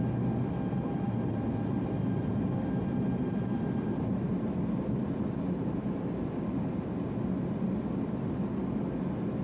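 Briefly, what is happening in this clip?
E2-series Shinkansen traction motors whining as the train brakes into a station, heard inside the car.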